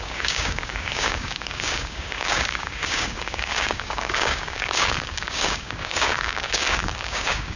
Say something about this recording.
Steps on Seashells
16 bit sound recorded with ZOOM H6 via the SSH6 mic extension back in August 2020. The beach and seashells are located in Norderney, Germany. I only increased the volume of the recording without any other processing. Some parts of the sound are cleaner than others - in some cases there are bits of wind noise, birds.. I can say that this sound is good foundation material for processing.
footsteps, seashells